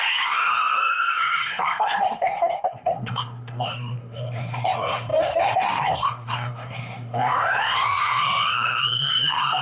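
A woman and a toddler laughing hard together. Long, high-pitched squealing laughs come at the start and again from about two-thirds of the way in, with choppy bursts of laughter in between.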